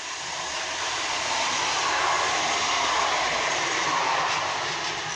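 Bombardier CR4000 light-rail tram passing close by, its wheels and running gear on the rails growing louder, peaking, then fading as it goes past.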